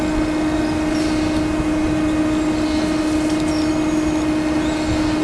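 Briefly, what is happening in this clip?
SEPTA commuter train hauled by an AEM-7 electric locomotive approaching slowly.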